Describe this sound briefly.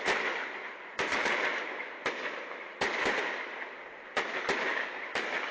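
Aerial fireworks shells bursting.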